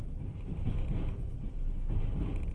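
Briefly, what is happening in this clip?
Passenger train running on the rails.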